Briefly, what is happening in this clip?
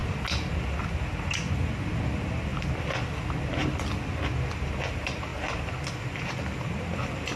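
Eating by hand: fingers picking at fish on a plate and mouth chewing, heard as scattered sharp clicks and smacks over a low steady hum.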